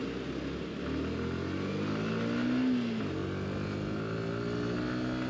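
Yamaha R15 V4's 155 cc single-cylinder engine pulling under throttle on the ride. Its pitch rises for a couple of seconds, drops sharply about three seconds in, climbs again and drops once more near the end.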